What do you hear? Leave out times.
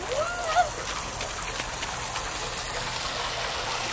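Water trickling steadily along a shallow concrete play stream and spilling over a ledge into a grated basin.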